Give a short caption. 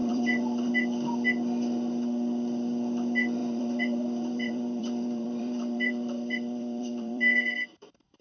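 A treadmill motor running with a steady hum while the console gives short high beeps in little groups as its buttons are pressed.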